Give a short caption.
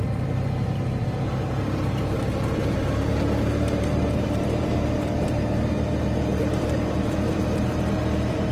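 Off-road side-by-side's engine running under steady throttle, heard from inside the cab, with a low drone and tyre rumble on gravel. The engine pitch climbs slowly.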